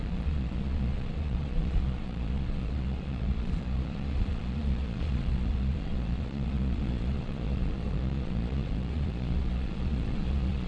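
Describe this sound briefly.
Interior sound of a JR Shikoku KiHa 54 diesel railcar climbing a grade, with its twin Niigata DMF13HS diesel engines running steadily over the rumble of wheels on rail.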